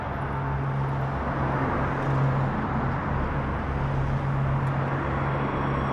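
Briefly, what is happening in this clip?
Steady road traffic noise.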